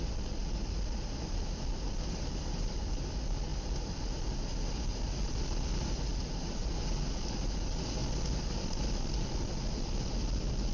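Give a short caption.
Buick Rendezvous driving at road speed, heard from inside the cabin: a loud, steady rumble of tyre, engine and wind noise.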